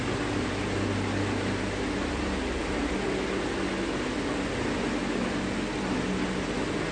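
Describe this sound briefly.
Steady machine hum with an even hiss, with no distinct events.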